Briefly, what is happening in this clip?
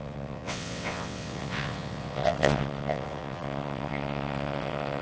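Scania L94UB city bus with Ikarus E94F body: its diesel engine running as the bus slows and stands.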